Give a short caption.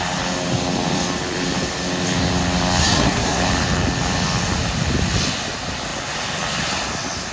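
Jet engines.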